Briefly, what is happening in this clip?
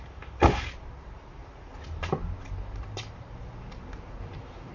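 Trainers stepping on patio paving slabs in fencing footwork: light taps and scuffs.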